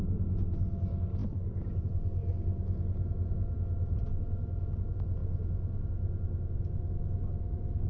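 Inside a Scania Citywide 12LF CNG city bus under way: the steady low drone of its compressed-natural-gas engine mixed with road rumble. A faint thin steady whine sits above it, and a few light clicks and rattles come through.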